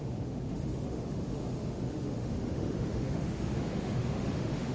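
Surf breaking along a sandy beach, mixed with wind buffeting the microphone in a steady low rumble.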